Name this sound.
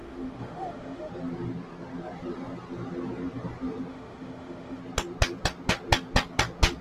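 nail polish bottle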